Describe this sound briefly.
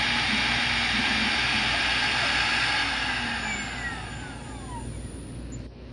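CNC router spindle and dust extraction running while drilling holes in a copper-clad circuit board: a dense steady whine and rush.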